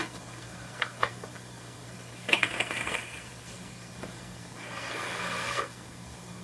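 Handling noises from a box mod with an RDA on top being held and turned: a couple of small clicks, then two short rustling hisses, the second swelling for about a second before stopping sharply, over a faint steady hum.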